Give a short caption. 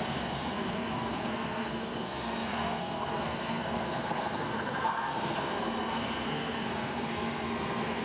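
Steady jet aircraft engine noise: a continuous rushing sound with a low hum and a whine.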